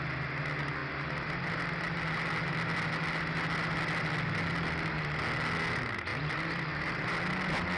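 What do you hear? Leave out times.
Small quadcopter's motors and propellers buzzing loudly and steadily, close to the onboard camera's microphone, the pitch shifting up and down as the flight goes on.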